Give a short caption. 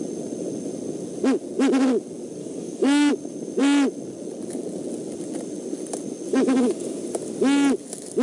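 Great horned owl hooting.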